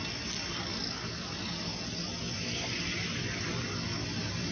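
Steady low hum of a distant engine under outdoor background noise, with one short faint click about half a second in.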